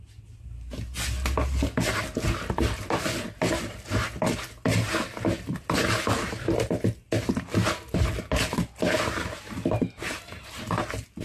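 Wooden spoon stirring oiled, spice-coated raw chicken wings in a mixing bowl: wet squelching of the meat with irregular knocks and scrapes of the spoon against the bowl, starting about a second in.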